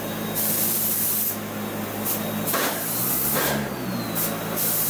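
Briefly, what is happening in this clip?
A steady machine drone.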